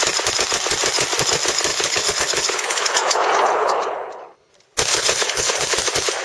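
Crank-fired semi-automatic Browning 1919 A1 .30-calibre belt-fed gun firing two long, rapid strings of shots. Each string is followed by an echo that dies away over about a second and a half.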